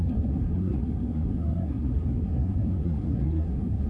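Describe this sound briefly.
Steady low rumble of an Airbus A320-200's engines and airflow heard inside the passenger cabin during the climb after takeoff, with faint steady tones above it.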